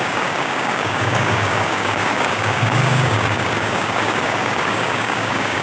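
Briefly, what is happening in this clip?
Heavy rain pouring steadily.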